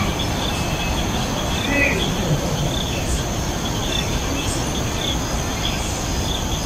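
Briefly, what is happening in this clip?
Crickets chirping in a steady, even rhythm, with a high steady insect drone above them and a low background rumble beneath.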